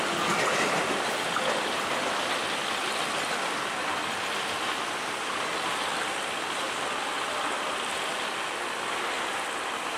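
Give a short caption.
JR 205 Series electric commuter train running close past, its wheels clattering over the rail joints and points, with thin squealing tones over the rumble.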